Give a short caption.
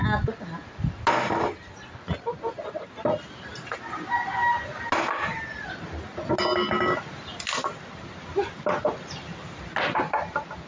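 Axe chopping firewood.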